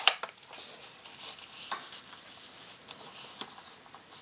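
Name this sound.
craft materials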